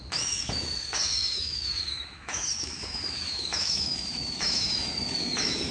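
Flaming Vortex spinning ground firework going off: a run of about six high whistles, each starting with a crack and sliding down in pitch, roughly one a second, over the steady hiss of the sparks.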